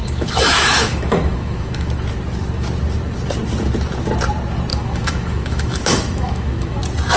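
Blue painter's tape being pulled off its roll and pressed down by hand: two short rasping rips, about half a second in and near the end, with a few light clicks and taps between them, over a steady low hum.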